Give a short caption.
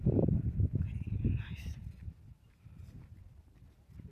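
Wind buffeting the microphone.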